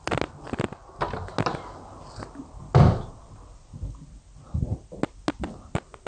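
Footsteps and scattered knocks on a bare floor in an empty room, with one loud, echoing thump about two and a half seconds in.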